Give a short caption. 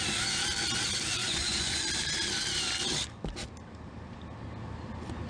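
Cordless drill spinning a 15/16-inch spade bit, boring through the trailer roof's wood decking.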